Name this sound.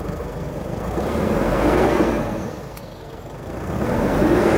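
diesel engine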